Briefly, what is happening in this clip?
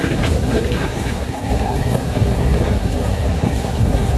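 Outdoor walking ambience: a steady low rumble on the phone microphone.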